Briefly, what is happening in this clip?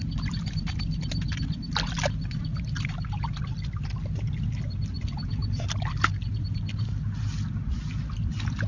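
Irregular wet splashes, sloshes and squelches of hands digging and scooping in shallow muddy water and mud.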